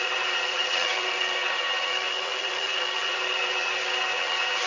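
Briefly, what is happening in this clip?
A benchtop machine tool's motor running steadily, with a constant whine and several overtones.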